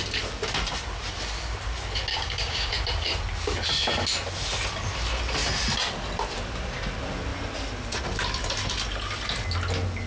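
Irregular clicks, knocks and light clattering of small objects being handled in a small room, over a faint steady low hum.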